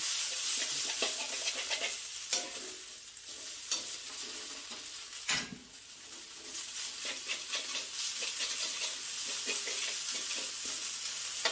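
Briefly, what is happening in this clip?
Rice vermicelli and marinated pork stir-frying in a hot wok: a steady sizzle with constant scraping as the noodles are stirred and tossed, and a couple of louder knocks against the pan.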